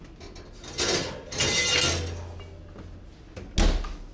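A 12-inch cast iron skillet scraped out across the metal oven rack, with a brief metallic ringing, then the oven door shut with a single thud near the end.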